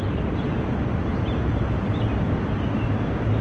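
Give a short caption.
Steady outdoor city background: a low rumble of distant traffic with many faint bird chirps over it.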